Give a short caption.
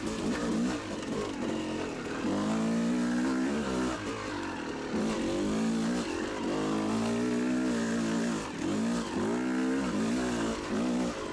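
Two-stroke dirt bike engine under hard riding.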